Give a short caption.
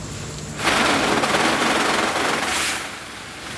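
Automatic car wash in operation: big rotating brushes swishing over the car and water spraying, a steady wet rush.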